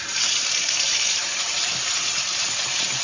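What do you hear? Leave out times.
Kitchen faucet running steadily into a sink while tomatoes are rinsed by hand under the stream.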